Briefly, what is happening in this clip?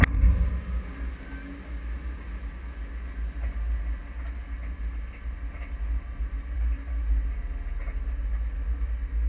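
Pea viner's machinery rumbling steadily.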